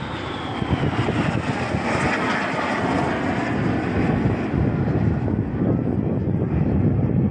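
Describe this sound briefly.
Jet aircraft flying past overhead.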